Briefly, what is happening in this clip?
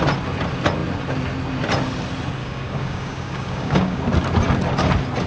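A Caterpillar 336E excavator's six-cylinder diesel engine runs steadily under hydraulic load as the machine swings and digs. Louder stretches of noise rise and fall several times as it works.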